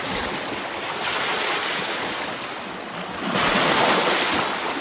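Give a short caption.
Waves washing on a rocky shore, a rushing noise that swells and fades in surges.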